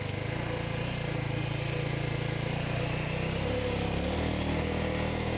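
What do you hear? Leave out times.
Chinese TDR 300 dirt bike's engine under way on a muddy trail, running steadily at low revs.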